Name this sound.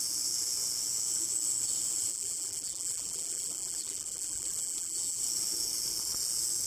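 rattlesnake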